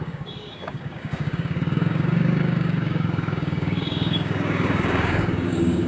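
Motorcycle engine running steadily under way, heard from on board, louder from about one and a half seconds in. A rushing noise swells a little past the middle.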